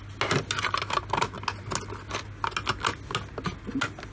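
Hard plastic clicking and tapping, a dozen or so short irregular clicks, as an orange plastic sorting plate is handled and fitted onto a purple plastic box like a lid.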